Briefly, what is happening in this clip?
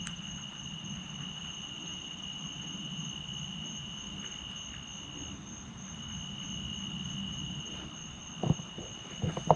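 Steady, high-pitched trilling of night crickets.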